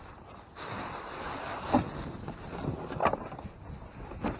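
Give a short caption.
Rummaging through dumpster contents: plastic and bubble wrap rustle, with a few sharp knocks of boxes and crates.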